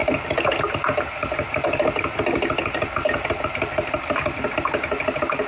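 A fork beating eggs in a glass bowl: rapid, steady clicking and tapping of the metal tines against the glass.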